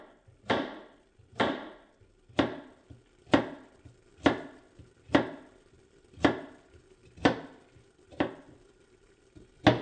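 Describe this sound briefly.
Kitchen knife chopping carrots on a wooden cutting board.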